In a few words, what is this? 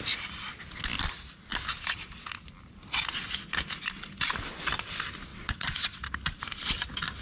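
plastic parts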